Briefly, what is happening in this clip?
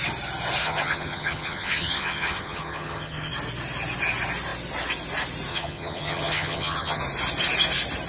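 Compressed-air siphon sprayer blowing mineral spirits and air through a bare LS engine block to clean it out.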